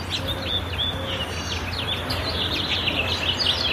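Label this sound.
birds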